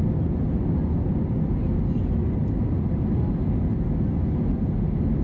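Steady, loud low rumble of a vehicle in motion, with a faint steady hum in it.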